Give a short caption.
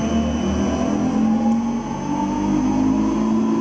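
CNC wood lathe running.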